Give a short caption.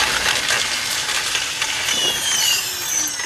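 Electric train running noise sped up eightfold: a dense, high-pitched rush of wheel and rail noise with squealing and rapid clicks.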